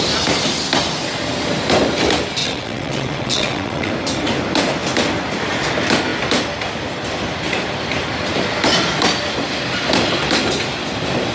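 Passenger train coaches rolling past close by, a steady running noise with the wheels clattering and knocking at irregular intervals.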